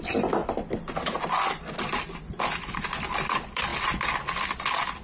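Small metal rotary-tool bits rattling and clicking in a clear plastic box as a hand sorts through them, giving a run of quick, irregular clicks.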